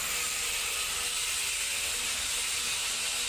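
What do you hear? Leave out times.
Self-balancing gyroscopic two-wheeled model vehicle running: its high-speed flywheel rotor and small electric motors give a steady whirring hiss, with faint hum tones that come and go.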